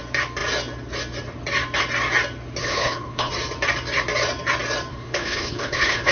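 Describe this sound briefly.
A spoon stirring and scraping around the bottom of an aluminum pot in repeated strokes, with a light sizzle. The corn, tomato sauce and sofrito are cooking in hot oil and are stirred so they won't burn.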